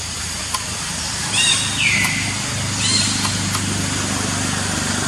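A motor engine running steadily with a low hum, which grows louder about halfway through. Over it a bird gives a few short chirps and one downward-sweeping call.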